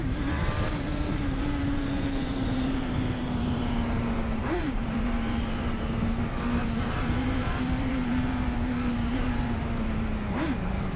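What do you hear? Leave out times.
Honda CB1000R inline-four engine running steadily at road speed, with wind rushing over the microphone. The engine note holds nearly level.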